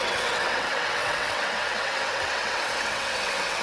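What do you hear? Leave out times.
15-amp sliding miter saw running steadily at full speed while its blade cuts down through a piece of plywood.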